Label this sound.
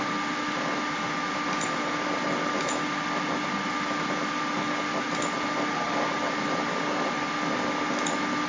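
computer mouse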